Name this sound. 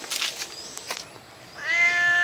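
cat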